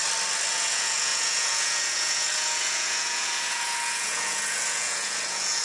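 Sidecar motorcycle engine running steadily as it drives past, under a loud, even rushing noise.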